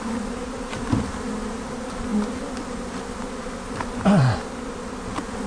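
Steady buzzing hum of many honeybees flying around an open hive. About two-thirds of the way through, one bee passes close, a louder buzz that drops in pitch.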